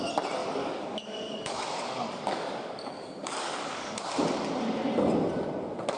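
A pelota rally: a hard ball cracking against the court walls and the players' paddles, a string of sharp separate smacks that ring on in the hall, with short high squeaks between them.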